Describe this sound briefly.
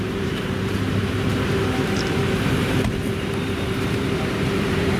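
Car engines running close by, steady and low, with people talking in the background.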